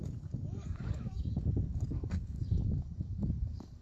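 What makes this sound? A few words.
child voice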